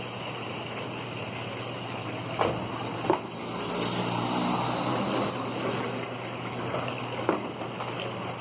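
Water trickling and splashing from a small decorative rock waterfall into its pool, over a steady low hum, with a few brief clicks.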